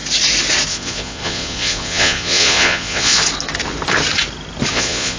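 Paper rustling and sliding as an instruction booklet is handled and its pages are turned, with a couple of light taps about four and five seconds in.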